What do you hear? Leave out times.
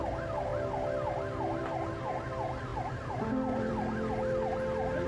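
Police car siren in a fast yelp.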